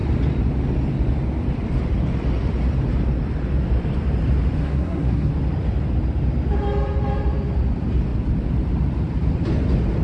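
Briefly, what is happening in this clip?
Steady low rumble of city traffic.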